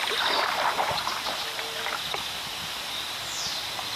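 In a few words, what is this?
kayak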